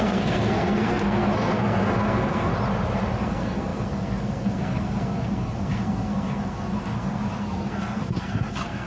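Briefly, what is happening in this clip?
Horse cantering on a sand arena.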